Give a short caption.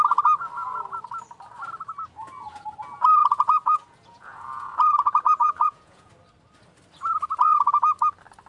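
Zebra dove (perkutut) singing.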